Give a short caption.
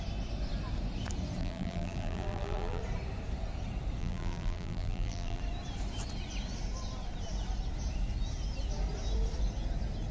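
Outdoor city ambience: many birds chirping and calling over a steady low rumble.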